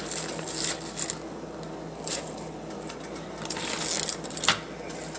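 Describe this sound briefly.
Cut vegetables, cabbage leaves and zucchini pieces, rustling and knocking against a metal colander as a hand moves them about, in several short bursts.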